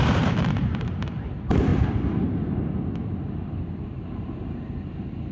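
Aerial fireworks bursting: a few sharp crackles from a shell opening, then a second loud bang a little under two seconds in that fades away over a couple of seconds.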